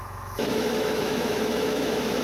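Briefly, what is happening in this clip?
Airbrush hissing steadily as it sprays paint.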